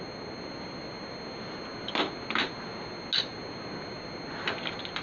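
Plastic LEGO pieces clicking as they are set down and pressed onto a baseplate: three sharp clicks a little after two seconds in, then a few fainter ticks near the end, over a steady faint hiss.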